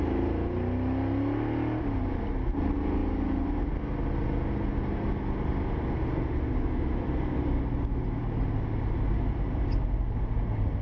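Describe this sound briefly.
1965 Mustang fastback's 392 stroker V8 pulling the car along the road.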